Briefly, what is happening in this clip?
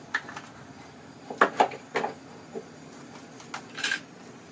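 Kitchen clatter: scattered clinks and knocks of containers, lids and utensils being handled and set down while spices are added to a dish.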